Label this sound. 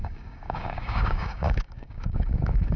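camera handling noise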